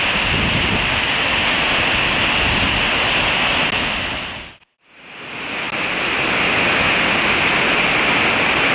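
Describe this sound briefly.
Steady rushing water of a mountain stream cascading over boulders.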